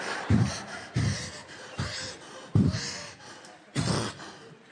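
A man panting and gasping heavily into a handheld microphone, about six loud breaths less than a second apart. The breathlessness is acted, miming someone too heavy to go more than a few metres.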